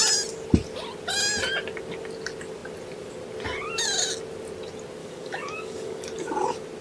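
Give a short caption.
Young kittens, about two and a half weeks old, mewing.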